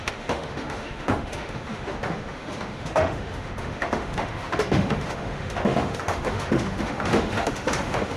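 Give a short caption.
Hailstones and rain hitting a corrugated metal roof: a constant hiss with many sharp, irregular clicks and bangs of stones striking the sheets.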